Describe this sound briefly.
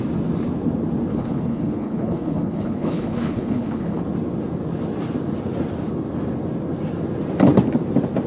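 KiHa 40 diesel railcar slowing toward a stop, heard from inside the passenger cabin: a steady low engine hum under running noise. Two sharp knocks sound.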